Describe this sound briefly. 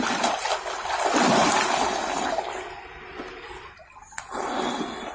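Water sloshing and splashing in an above-ground frame pool as a bather moves through it, coming in irregular surges.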